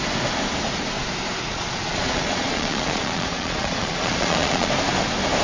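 Steady road and wind noise inside the cab of a semi-truck cruising at highway speed, an even rushing hiss.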